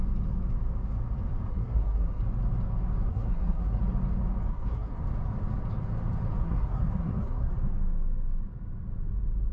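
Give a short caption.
A car driving on a paved road: a steady rumble of engine and tyre noise, strongest at the low end.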